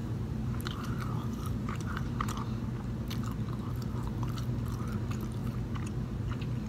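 Close-up biting and chewing of a piece of burnt raisin toast: soft irregular crunches and wet mouth clicks over a low steady hum.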